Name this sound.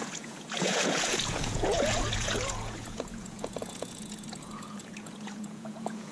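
splashing water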